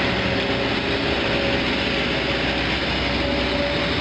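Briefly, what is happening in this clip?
Kobelco SK200 excavator's diesel engine running steadily under working load as the machine swings and digs, with a steady high tone held over the engine rumble.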